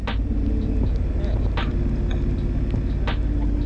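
Triumph Street Scrambler's 900 cc parallel-twin engine running at a steady cruise, heard from the rider's seat over a low wind rumble on the microphone. Three short ticks come about a second and a half apart.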